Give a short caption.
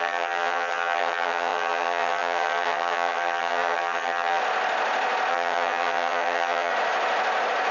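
Case 1030 tractor engine running steadily, heard from inside the cab, with a loud, even drone that holds its pitch throughout.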